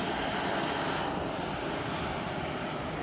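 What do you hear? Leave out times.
A Boeing 737-800's twin CFM56 jet engines run at low taxi power as the airliner rolls along the runway.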